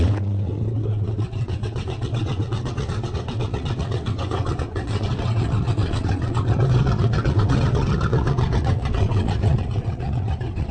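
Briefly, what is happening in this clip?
MerCruiser 496 HO big-block V8 in a Cobalt 272.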